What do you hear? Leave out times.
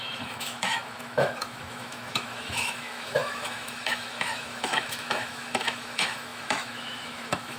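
Spoon and fork clicking and scraping on a ceramic plate while eating, many quick taps. Short high mewing calls from a cat come and go in small groups.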